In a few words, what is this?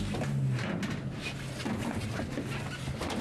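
van engine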